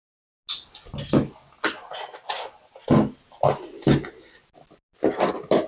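Corrugated cardboard mailer box sealed with clear packing tape being opened by hand: about ten short, separate scrapes and crackles of tape and cardboard, with quiet between them.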